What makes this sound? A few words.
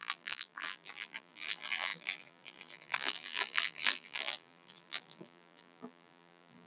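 card pack wrapper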